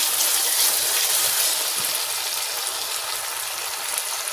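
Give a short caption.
Tomato-and-spice masala sizzling steadily in hot oil in a stainless steel pot as it is fried and stirred with a wooden spoon.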